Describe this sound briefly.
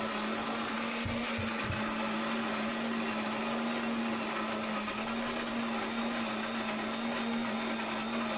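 De'Longhi electric coffee grinder running steadily as it grinds coffee beans on its finest setting.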